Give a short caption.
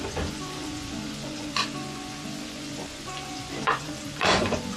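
Diced onion sizzling in hot oil in a nonstick frying pan as it is tipped in and stirred. A knife and spatula scrape and tap against the pan in scattered sharp clicks.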